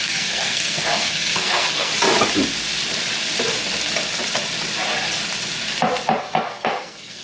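Green peas, carrots and onions sizzling in a nonstick frying pan while being stirred and scraped with a utensil; the sizzle slowly eases. Near the end come four sharp knocks in quick succession.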